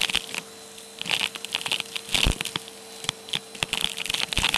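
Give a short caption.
Vacuum cleaner's hose nozzle sucking pistachio shells, beads and bits of plastic straw off carpet. A steady motor hum runs under it, with repeated bursts of crunching and rattling clicks as debris is pulled up the hose.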